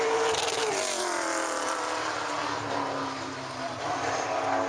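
Late model stock car's V8 engine racing past on a time-trial lap; its pitch drops as it goes by about a second in, then holds fairly steady as it runs on around the track.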